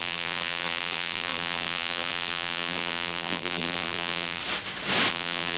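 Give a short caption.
Thin clear plastic bag crinkling and rustling as it is handled and clothes are pulled out of it.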